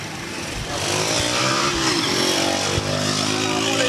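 A motor vehicle's engine, likely a small motorbike-type engine, revving up close by, its pitch climbing twice over a background of street noise.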